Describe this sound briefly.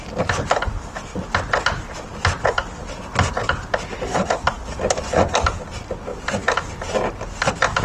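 Screws being driven into a plastic air filter housing cover with a hand tool.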